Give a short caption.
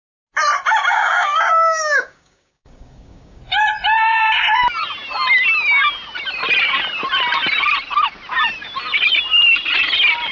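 A run of animal calls. It opens with a young goat bleating a few short times.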